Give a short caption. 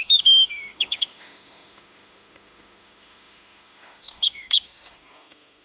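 European robin singing.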